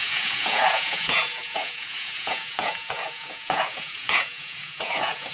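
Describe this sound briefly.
Freshly added chopped onions sizzling in hot tempering oil in a metal kadhai while a steel spoon stirs and scrapes them, with repeated scrapes and clinks against the pan.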